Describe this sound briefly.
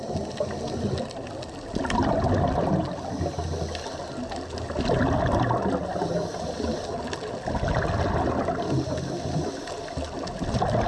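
Scuba regulator breathing heard underwater.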